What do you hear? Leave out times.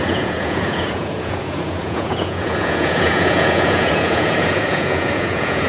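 Steady high-pitched drone of an insect chorus over a constant background hiss.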